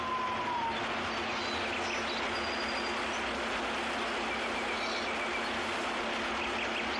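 Steady rushing wind with a few faint, short bird chirps and a brief quick trill around the middle. A long steady whistle-like tone at the start drops in pitch and fades about half a second in.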